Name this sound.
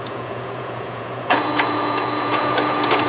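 document scanner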